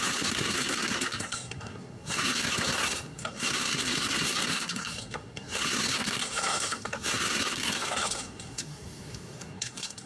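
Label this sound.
pull-start engine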